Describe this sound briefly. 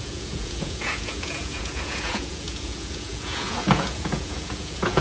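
Potatoes frying in a pan with a steady low sizzle, broken by a few short clattering knocks of kitchen pans or utensils.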